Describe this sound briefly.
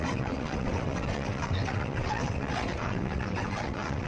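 Cabin noise inside an intercity bus on the move: engine and road noise.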